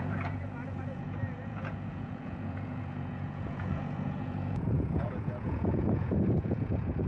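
Diesel engine of a JCB backhoe loader running steadily. About four and a half seconds in, the sound gets louder and busier, with people's voices mixed in with the machinery.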